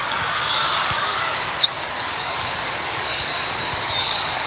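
Game sounds in a gym: a ball bouncing on the court and sneakers squeaking over a steady murmur of crowd chatter, with one sharp smack a little over one and a half seconds in.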